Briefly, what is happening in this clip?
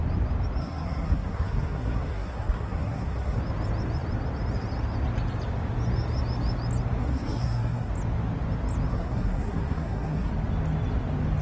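Distant Cessna 172P's four-cylinder engine and propeller droning faintly.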